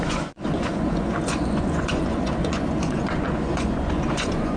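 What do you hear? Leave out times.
Close-miked chewing of chowmein noodles: many small wet mouth clicks scattered over a faint steady room hum.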